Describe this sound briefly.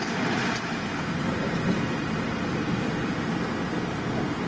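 An engine running steadily.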